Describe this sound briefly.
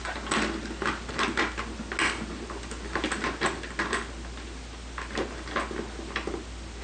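Irregular clicks, knocks and rattles of plastic panels and small bolts being handled as a hinge is wiggled onto bolts, with a few sharper knocks.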